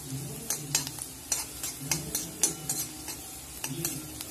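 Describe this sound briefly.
Chopped green chillies sizzling in hot oil in a metal kadai.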